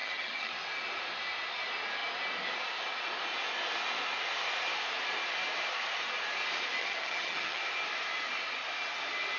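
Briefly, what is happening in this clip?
TT-scale model train running on the layout: a steady electric-motor whine over the rolling noise of its wheels on the track, slowly growing louder as it approaches.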